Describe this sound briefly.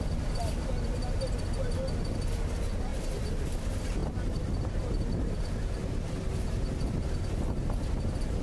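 Steady rumble of engine and tyre noise from a vehicle driving on a highway, heard from inside the vehicle.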